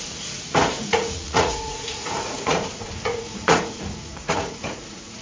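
Chopped garlic sizzling in hot oil in a pan while it is stirred, with a steady hiss and irregular sharp clicks of the utensil against the pan, about eight in all.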